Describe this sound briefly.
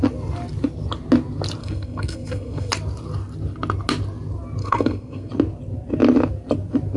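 Pieces of a small unglazed clay pot being bitten off and chewed: repeated sharp, crisp crunches, over a low steady hum.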